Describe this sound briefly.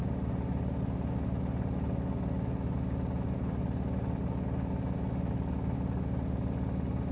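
Electrolux EWT1567VIW top-loading washing machine spinning its drum at a steady speed, a loud, even motor hum and whir with no pauses or changes in speed.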